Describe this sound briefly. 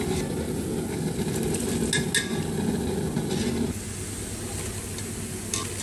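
Hot oil sizzling in a kadai while a wire spider strainer lifts fried cauliflower pieces and tips them into a steel bowl.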